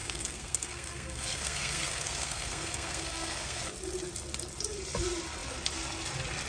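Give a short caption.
Egg-coated eggplant frying in hot oil in a nonstick pan.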